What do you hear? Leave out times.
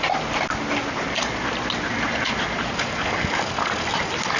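Collies at a water bowl: scattered light clicks and ticks from a dog lapping water and from nails tapping on concrete.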